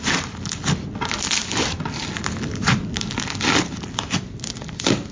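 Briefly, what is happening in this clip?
Crunchy slime packed with foam beads and seed beads being squeezed and poked by hand.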